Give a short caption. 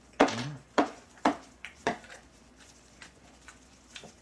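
Metal spoon clinking and scraping against a heavy black pan of fried rice.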